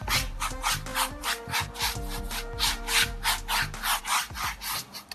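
Flat paintbrush stroked back and forth across a canvas in quick, even strokes, about three a second, wetting the canvas with water before painting.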